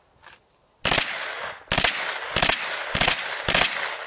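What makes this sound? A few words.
gunshot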